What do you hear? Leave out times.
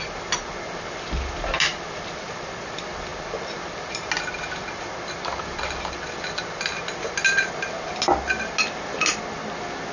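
Scattered light clinks and taps of glass, ice and tableware on a wooden counter.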